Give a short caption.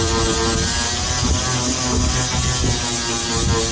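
An electric oscillating multi-tool buzzing as it scrapes old material off a boat hull floor.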